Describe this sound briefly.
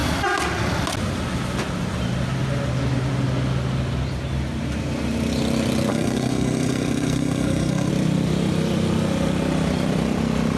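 Road traffic passing.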